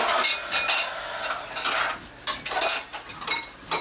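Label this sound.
electric knife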